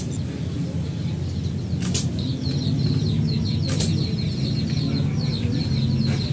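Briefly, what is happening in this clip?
Homemade bow being shot.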